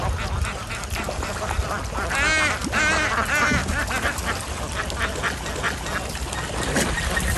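A flock of domestic ducks quacking, with a burst of several quacks between about two and three and a half seconds in.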